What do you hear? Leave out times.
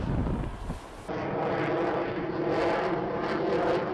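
Military jet flybys.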